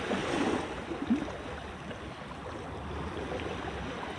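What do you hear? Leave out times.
Small waves lapping at a rocky shoreline.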